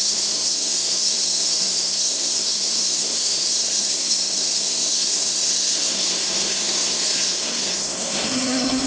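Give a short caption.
CNC plasma torch cutting 1-inch-thick steel plate.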